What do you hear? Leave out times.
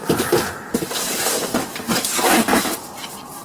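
Cardboard boxes being unpacked by hand: flaps pulled open and cardboard rustling and scraping, with irregular sharp knocks as an inner box is lifted out and set down.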